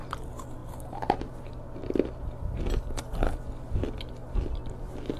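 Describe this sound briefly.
Black slate cubes being crunched and chewed right against a lavalier microphone: a steady, irregular run of sharp, gritty crunches, over a steady low hum.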